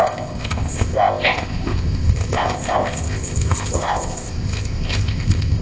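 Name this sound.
dog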